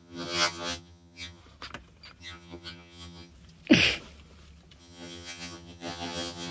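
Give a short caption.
Pet rat being tickled by a hand inside a wire cage: irregular rustling, scratching and clicking of fingers, fur and cage bars, with small squeaks.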